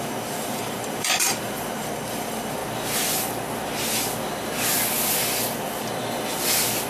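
A ceramic rice bowl clinks twice in quick succession against a wooden cutting board, followed by several soft brushing swishes as it is handled and slid about.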